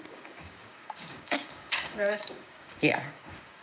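A hand-held metal tally counter (clicker) being pressed, giving several sharp clicks between about one and two and a half seconds in.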